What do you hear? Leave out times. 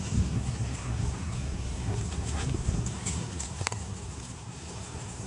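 Hoofbeats of two horses coming across a grass pasture at a trot: irregular soft thuds and clicks over a steady low rumble.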